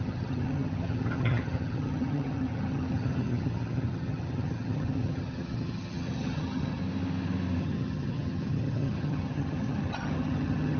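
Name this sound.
excavator engine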